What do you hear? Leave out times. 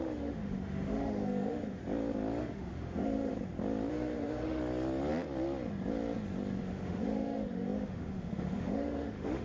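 Honda CRF150R dirt bike's four-stroke single-cylinder engine being ridden hard, its pitch rising and falling over and over with the throttle and gear changes, heard close up from the rider's helmet.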